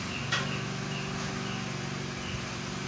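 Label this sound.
machine hum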